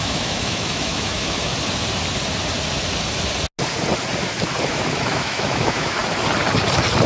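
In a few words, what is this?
flood water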